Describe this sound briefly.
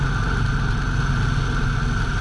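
Motorcycle engine running at a steady cruising speed, holding one pitch throughout, under a steady rush of wind and road noise.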